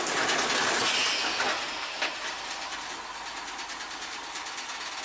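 1981 GMC C7000 dump truck engine running just after being started with the truck in gear. It is loudest for the first two seconds, then settles into a steady run, with a single knock about two seconds in.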